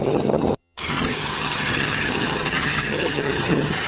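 Handheld fire extinguisher discharging at a burning training pan: a steady hiss, cutting out for a moment just before a second in. Faint voices near the end.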